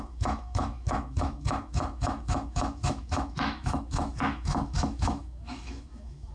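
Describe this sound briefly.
Kitchen knife chopping watermelon rind into thin strips on a plastic cutting board, each stroke a sharp knock on the board.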